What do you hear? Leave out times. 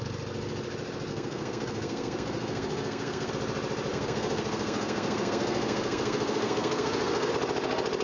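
Small stationary engine running steadily with an even mechanical drone, broken by two brief dips.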